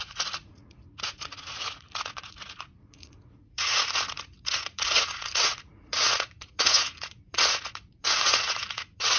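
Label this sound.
LEGO pieces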